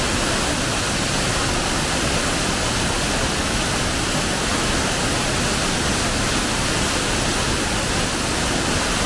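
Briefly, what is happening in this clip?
Waterfall rushing, a loud, steady, unbroken roar of falling water.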